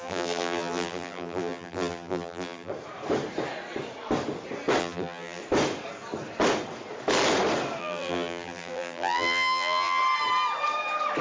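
Bodies and strikes hitting a wrestling ring: a string of sharp thuds and slams on the canvas over crowd noise in a hall. Near the end a voice lets out a long, high yell.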